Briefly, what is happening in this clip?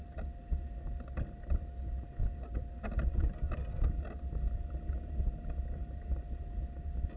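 Wheelchair rolling along paving, heard through a camera mounted on the chair: a loud, continuous low rumble and rattle with frequent knocks as the wheels cross bumps and joints, over a faint steady hum.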